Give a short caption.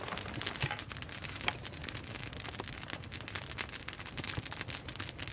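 Open wood campfire crackling steadily, a dense run of small pops and snaps over a hiss.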